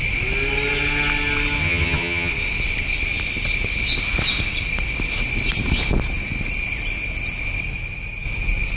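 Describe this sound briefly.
Cattle mooing.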